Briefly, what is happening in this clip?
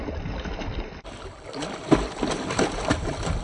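Pool water splashing and sloshing as a toy poodle paddles and is let into the water.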